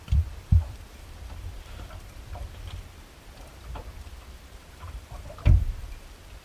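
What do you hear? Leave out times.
Small aluminium fishing boat drifting at sea: a steady low rumble.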